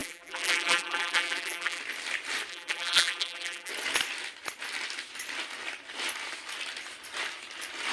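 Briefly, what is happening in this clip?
Plastic carry bag crinkling and rustling as hot steamed rice-flour dough is kneaded by hand inside it, the bag and hands rubbing and knocking against a steel plate with a few sharp clicks.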